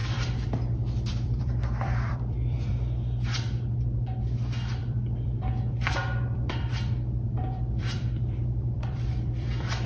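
Plastic spreader scraping Bondo body filler across a steel air tank in repeated short strokes, roughly one to two a second. A steady low hum runs underneath.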